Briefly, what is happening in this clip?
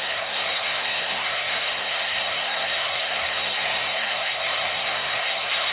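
Handheld electric hair dryer running, a steady rush of blown air with a faint high whine.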